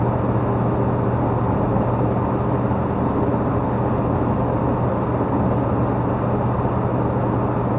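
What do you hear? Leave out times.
RV campervan driving at road speed: steady engine and tyre noise.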